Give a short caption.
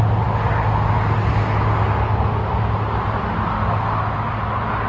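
A passing engine.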